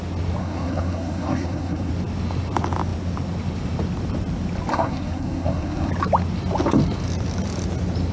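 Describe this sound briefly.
A steady low hum with scattered clicks and knocks of a spinning rod and reel being worked from a small boat.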